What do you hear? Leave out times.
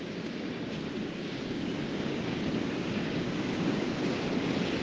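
Ocean surf on a sandy beach: a steady rush of waves that swells now and then, with some wind mixed in.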